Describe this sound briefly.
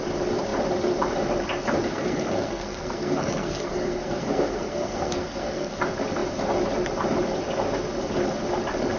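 Skins being peeled off cooked potatoes by hand: soft scraping, squelching and many small clicks as the skin is pulled away, over a steady low hum.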